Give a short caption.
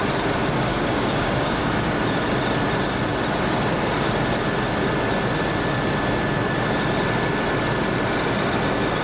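Helicopter cabin noise in steady forward flight: a loud, even rush of rotor and engine noise with thin, steady high whines running over it.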